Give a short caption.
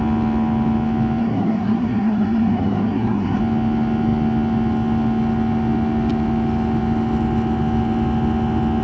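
Steady in-cabin noise of a Boeing 737-800's CFM56-7B turbofan engines in flight: an even drone with a strong low hum and several steady higher tones.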